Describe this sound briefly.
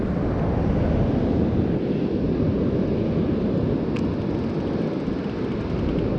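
Wind buffeting the microphone over the steady wash of surf breaking on a beach.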